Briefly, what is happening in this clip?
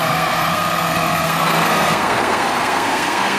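Krone BiG X 530 self-propelled forage harvester running under load while chopping maize: a steady engine note with a high-pitched whine from the chopping and blowing gear.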